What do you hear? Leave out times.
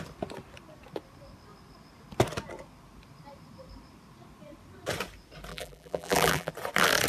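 A few sharp clicks and knocks.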